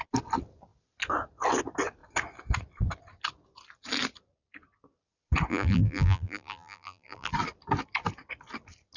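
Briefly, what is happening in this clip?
Close-miked mouth sounds of a person eating fish and rice by hand: wet chewing, smacking and clicking in bursts, broken by short silent pauses.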